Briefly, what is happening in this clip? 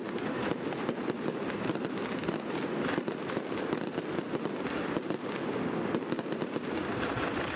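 Aerial fireworks in a continuous barrage: shell bursts and crackle following one another too closely to count, at a steady loud level with no pauses.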